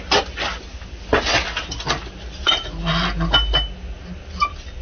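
Metal clinks and knocks as a new clutch release plate is fitted inside a gearbox bell housing, the sharpest knock about two and a half seconds in with a short metallic ring just after.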